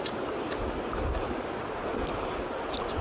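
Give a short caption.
Steady rushing outdoor background noise.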